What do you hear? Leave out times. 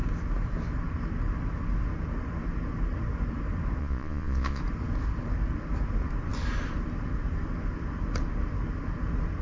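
Steady low hum and whir of an old laptop running, its hard drive failing and noisy. Faint single clicks come now and then as menus and settings are clicked open.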